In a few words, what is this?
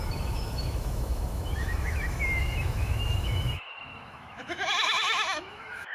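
animal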